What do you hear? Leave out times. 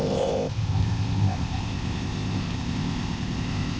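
Turbocharged Mitsubishi four-cylinder car engines running steadily at low revs while the cars roll slowly.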